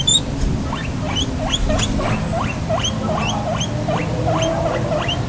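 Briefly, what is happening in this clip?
Guinea pigs squeaking: long runs of short, high squeaks in quick succession.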